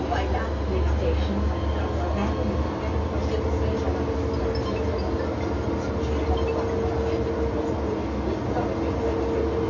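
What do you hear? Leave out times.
Turin Metro VAL rubber-tyred automatic train heard from inside the car.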